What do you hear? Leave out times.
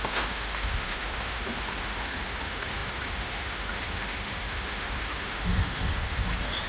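Steady rush of running water.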